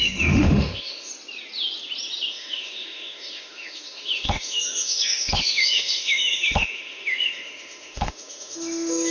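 Small songbirds chirping and twittering in quick repeated phrases, with four sharp clicks spaced about a second apart in the second half.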